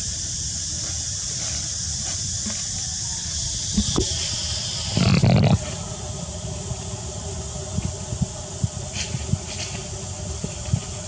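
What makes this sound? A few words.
insects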